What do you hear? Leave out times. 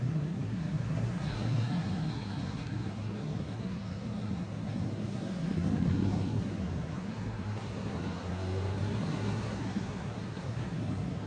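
Steady low rumble of road traffic and running engines.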